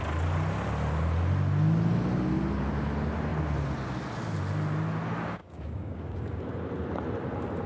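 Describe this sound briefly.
Full-size van's engine accelerating.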